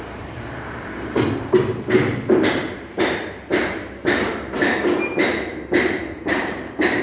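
Steady hammering: regular hammer blows, a little over two a second, beginning about a second in.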